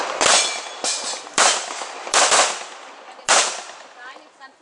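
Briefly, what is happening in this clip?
A competitor fires a pistol through an IPSC stage: about twenty shots, mostly in quick pairs.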